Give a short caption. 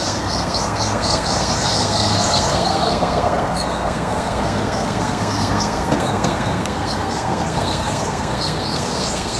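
Birds chirping in rapid high series over a steady low city hum.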